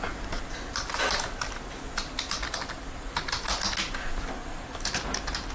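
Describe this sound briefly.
Computer keyboard typing in a few short bursts of keystrokes with pauses between.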